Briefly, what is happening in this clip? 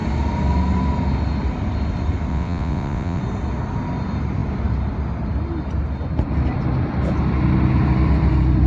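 Articulated city bus running as it pulls away from the stop, heard as steady engine and traffic noise.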